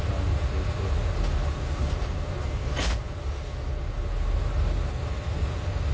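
Interior of a Greyhound coach under way: a steady low rumble from the engine and road, with one sharp knock about three seconds in.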